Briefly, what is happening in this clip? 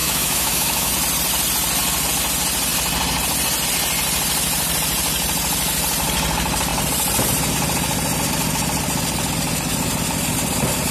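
Homemade bandsaw sawmill running steadily as its blade rips lengthwise through a teak log, a continuous machine drone with a high hiss from the cut.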